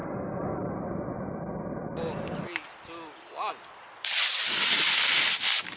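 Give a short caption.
Model rocket liftoff.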